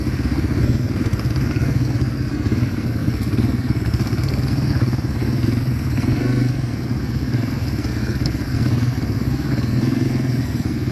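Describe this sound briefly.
ATV engine running steadily while being ridden, a constant low drone that holds an even level throughout.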